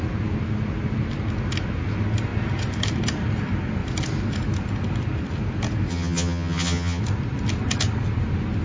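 Scattered light metal clicks and ticks as a hex key and a small lock anchor are worked into the steering column's lock slot and tightened, over a steady low hum.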